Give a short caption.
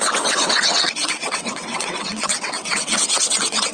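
Steel knife blade stroked rapidly back and forth across a sharpening stone, a steady rasping scrape as the edge is honed.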